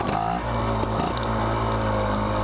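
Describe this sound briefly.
Fantic 300 trial motorcycle's two-stroke single-cylinder engine running under a rider on a dirt trail, its note rising and falling with the throttle.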